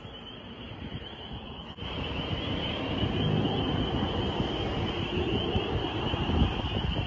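A dense chorus of frogs calling together as one steady high-pitched trill. Wind noise on the microphone rumbles underneath and grows louder about two seconds in.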